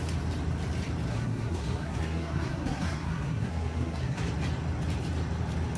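Steady low machine hum at an even level, with a few faint clicks scattered through it.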